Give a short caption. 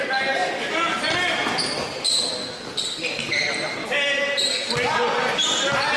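Basketball bouncing on a wooden gym court, with sharp knocks throughout, among players' and spectators' voices calling out, all echoing in a large hall.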